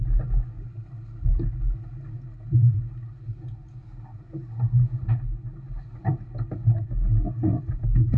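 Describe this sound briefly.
Water rushing and slapping along an Olson 25 sailboat's hull as it sails, a rough, uneven rumble with frequent irregular knocks and thumps.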